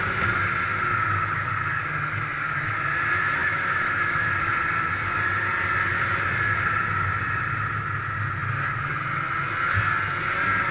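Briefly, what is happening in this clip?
1997 Ski-Doo MXZ 583 snowmobile's two-stroke twin engine running steadily on the trail, a steady high whine over a low drone.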